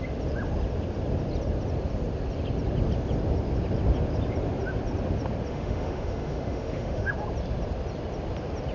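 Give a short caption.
Bush ambience: a steady low rushing noise.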